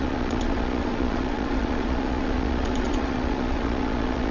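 A few faint clicks in two short clusters, about half a second in and again about three seconds in, over a steady low hum.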